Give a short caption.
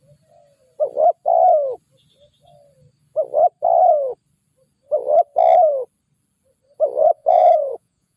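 Spotted dove cooing.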